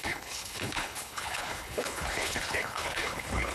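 Clicking, clattering and rustling of plastic doll parts being handled and put together, with a louder knock about three seconds in.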